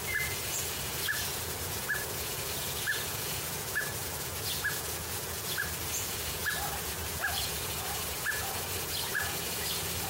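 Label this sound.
animal call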